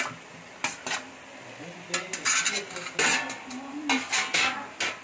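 A metal spoon clinking against a steel plate and a metal pressure cooker as fried potatoes are tipped in: about ten sharp, irregular clinks, some with a brief metallic ring.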